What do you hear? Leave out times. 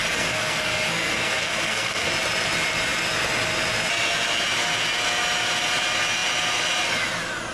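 A few light clicks and knocks.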